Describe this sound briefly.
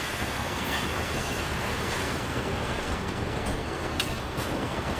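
Freight train cars rolling past, a steady heavy rumble of steel wheels clicking over the rail joints.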